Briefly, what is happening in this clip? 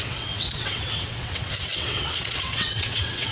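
Small birds chirping in short, repeated calls over scattered sharp clicks and cracks from a knife hacking at and prying a nipa palm fruit cluster off its tough stem.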